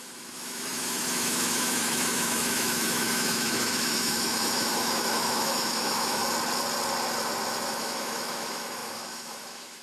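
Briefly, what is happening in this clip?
A high-pressure water-and-abrasive cutting lance jetting against a metal sandwich panel.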